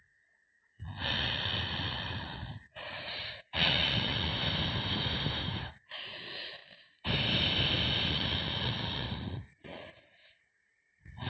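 Heavy, rasping animal breaths, a long breath and a shorter one in turn, with short pauses between them.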